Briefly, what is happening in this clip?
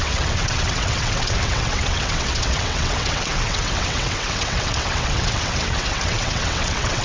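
Steady rain: an even hiss with a low rumble and scattered raindrop ticks.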